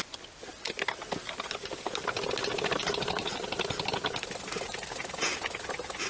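A cordless drill cuts off at the very start. Then comes faint, rapid, irregular clicking and ticking from a hand screwdriver driving machine screws to fasten a motor to a plywood end plate.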